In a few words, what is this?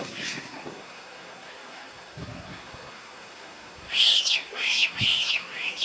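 wind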